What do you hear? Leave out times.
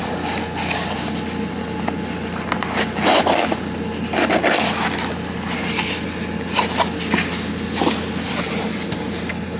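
Hands handling and pulling open a small cardboard shipping box: scraping and rustling of cardboard.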